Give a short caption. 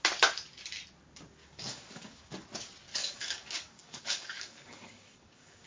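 Small plastic tubs of drawing pins rattling and clacking as they are handled and lifted out of a cardboard box, in scattered clicks.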